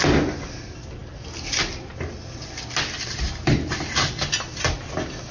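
Painted hatch trim being pulled loose from its caulk and paint: one sharp crack just after the start, then scattered small clicks and creaks as it works free.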